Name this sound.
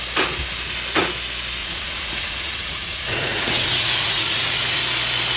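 spray foam gun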